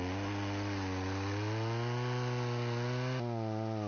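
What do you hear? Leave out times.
Petrol chainsaw running at high revs while cutting pine, its pitch sagging and recovering as the chain bites into the wood.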